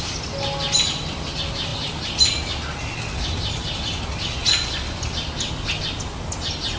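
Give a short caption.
Birds chirping.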